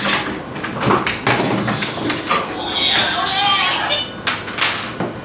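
Clicks, knocks and rattles of the plastic bottom case of an HP 245 G8 laptop being handled and lifted, in quick irregular strokes.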